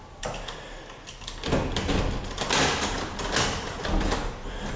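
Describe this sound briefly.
A run of irregular clicks and rattles with a few sharper knocks.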